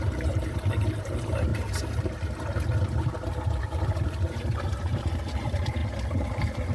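Glacial snowmelt stream running underground beneath a boulder field: a steady, low rushing of water coming up through the gaps between the rocks.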